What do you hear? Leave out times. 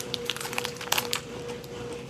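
Plastic candy wrapper crinkling as it is peeled open by hand.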